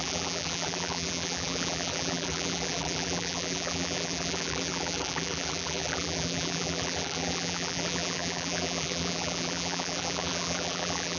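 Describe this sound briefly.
Steady, loud rush of fast-flowing water, shifting slightly in tone a few times.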